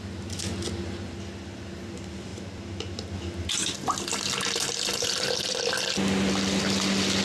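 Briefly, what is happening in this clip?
Two sharp clicks.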